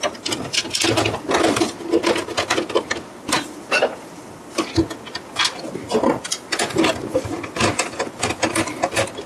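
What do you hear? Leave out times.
Hand screwdriver driving small screws through a motherboard into a steel PC case: quiet runs of rapid little clicks and scrapes, coming in about five separate bursts.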